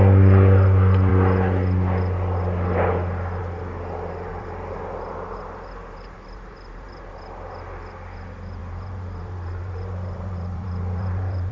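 Crop-dusting airplane's engine and propeller droning overhead, fading as it turns away about halfway through and growing louder again near the end as it comes back around. Crickets chirp steadily underneath.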